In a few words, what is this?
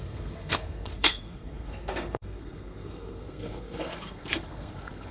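kitchen utensils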